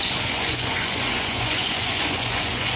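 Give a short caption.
Gram-flour-battered fish pieces deep-frying in hot oil in a kadai, a steady sizzle with a few light clicks.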